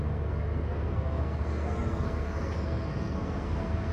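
Steady outdoor background noise with a low, even rumble, like distant vehicle traffic, and a faint thin tone coming in about a second in.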